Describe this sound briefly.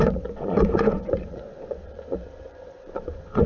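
Underwater sound picked up by a camera mounted on a speargun: muffled water noise and irregular knocks and rubbing from the diver's movements.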